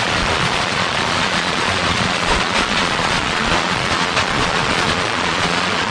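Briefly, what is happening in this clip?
Steady rush of flowing water from a mountain stream, growing gradually louder.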